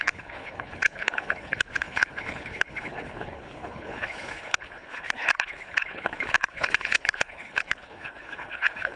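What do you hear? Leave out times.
Mountain bike riding down a snowy singletrack: a steady rush of tyre and drivetrain noise, broken throughout by frequent sharp, irregular rattles and clicks as the bike jolts over bumps.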